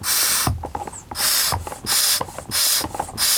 fietspomp studio
studio-recording of pumping air with a bicyclepump